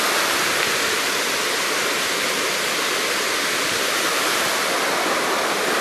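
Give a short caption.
Steady rushing of water from a waterfall and the shallow stream running over rocks below it.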